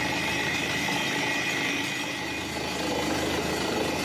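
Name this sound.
drilling rig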